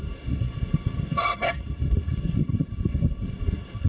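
A short vehicle horn toot, one brief beep about one and a half seconds in that steps slightly up in pitch at its end, over a loud, uneven low rumble.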